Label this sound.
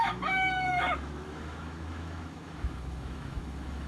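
rooster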